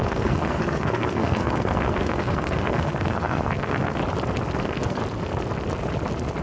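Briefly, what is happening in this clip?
Spicy seafood ramyeon broth boiling hard in a wide pan, a steady bubbling and spattering like rain.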